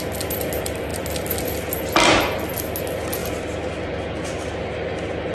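Small ticks of paper and a plastic glue stick being handled, then one sharp knock about two seconds in as the glue stick is set down on the table.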